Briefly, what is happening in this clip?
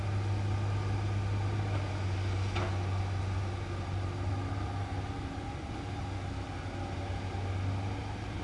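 Komatsu PC200 hydraulic excavator's diesel engine running with a steady low drone while it works, with a few sharp clanks over it, about five in half a minute.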